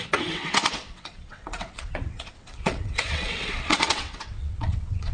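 Impact wrench hammering in short bursts, tightening the lug nuts on a refitted wheel.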